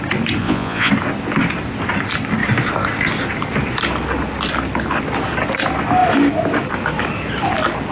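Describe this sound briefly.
Close-up eating sounds of people eating rice and curry with their hands: chewing, with frequent sharp, irregular clicks.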